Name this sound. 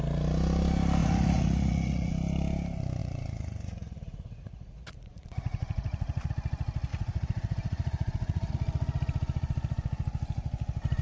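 motorcycle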